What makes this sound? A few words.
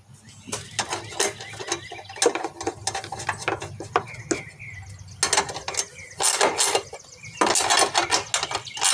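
ratchet wrench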